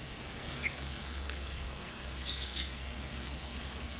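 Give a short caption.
Steady high-pitched drone of insects.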